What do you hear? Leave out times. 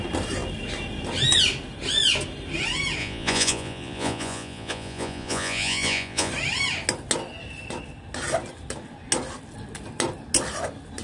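A metal spatula scrapes and taps against a metal kadai in quick, irregular strokes, stirring a crumbly chhana and sugar filling.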